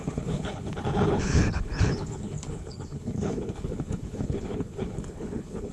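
Wind buffeting the camera's microphone: a low, uneven rumble, with scattered knocks and rustles of handling.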